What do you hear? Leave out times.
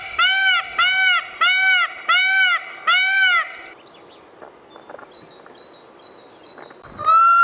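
Peacocks (Indian peafowl) calling.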